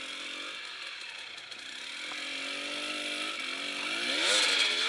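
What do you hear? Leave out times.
Enduro motorcycle engine revving, its pitch rising and falling repeatedly with the throttle.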